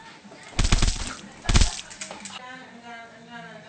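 Two bursts of gunfire: a quick volley about a second in and a shorter burst just before the halfway mark. A faint drawn-out voice follows in the second half.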